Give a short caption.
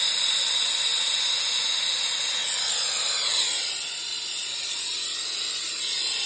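Brazing torch flame hissing steadily on a copper line joint.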